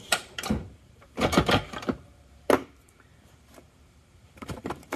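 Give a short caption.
Metal parts and hand tools clinking, knocking and scraping inside a Turbo 350 (TH350) automatic transmission case as its internals are pulled out. The clicks and knocks come irregularly, some briefly ringing.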